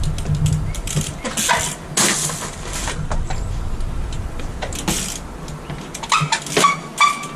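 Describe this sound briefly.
Crewkerz trials bike hopping and landing on wooden pallets: a series of sharp knocks and clacks as the tyres strike the wood, some with a brief ringing tone, coming in clusters with quieter gaps between them.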